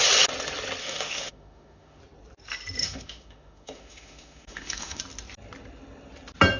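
Soy sauce hitting hot oil and aromatics in an enamelled cast-iron pot, sizzling loudly for about a second and a half, then stopping suddenly. Quieter pours of seasoning and small clinks follow, with a sharp knock near the end.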